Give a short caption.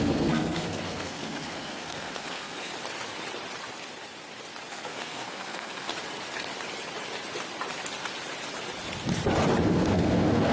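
Thunderstorm: steady heavy rain with rolls of thunder.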